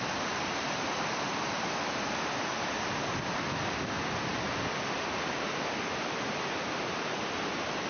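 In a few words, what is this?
waterfall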